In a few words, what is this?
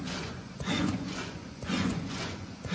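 packaging machine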